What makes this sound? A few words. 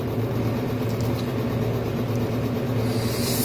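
eating seafood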